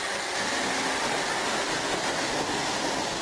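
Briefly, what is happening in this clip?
Steam locomotive running slowly past with steam hissing.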